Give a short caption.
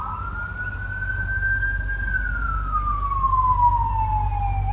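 Emergency-vehicle siren wailing.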